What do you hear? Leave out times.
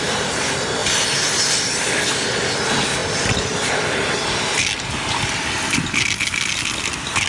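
Shark vacuum running, sucking small hard debris (coins, beads, pebbles, bits of rubber tubing) off cardboard through its wand. There is a steady rush of air, with constant crunching and rattling clicks as the pieces are pulled up the tube.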